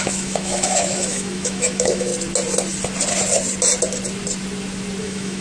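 Metal kitchen utensils clinking and clattering against dishes in a string of sharp, short clinks that stop for the last second or so.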